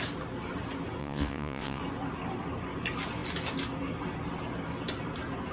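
Chewing a bite of garlic butter shrimp flatbread: soft wet mouth clicks and smacks. One cluster comes at the start, another about two and a half to three and a half seconds in, and a single click comes near the end.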